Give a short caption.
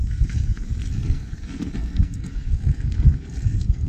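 Mountain bike riding down a dirt trail: a steady low rumble of tyres over the ground and wind on the microphone, with scattered clicks and rattles from the bike and the trail.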